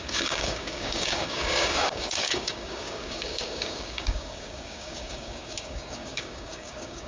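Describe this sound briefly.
Small handling noises at a steel camp mug: a packet crinkling and a plastic lid clicking.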